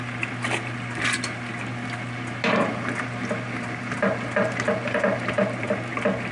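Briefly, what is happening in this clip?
Water sloshing and splashing in a top-loading washing machine tub as soapy clothes are stirred and pushed with a wooden stick, over a steady low hum.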